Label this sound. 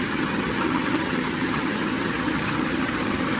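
camp stove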